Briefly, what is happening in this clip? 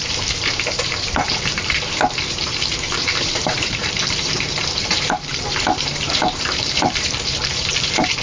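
Cleaver slicing a cucumber on a thick round wooden chopping block.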